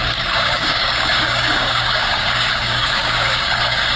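Homedics SoundSpa sound machine playing its digitally recorded brook sound: a steady rush of running water.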